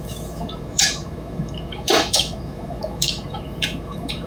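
Scattered wet mouth clicks and lip smacks, about half a dozen, the loudest about two seconds in.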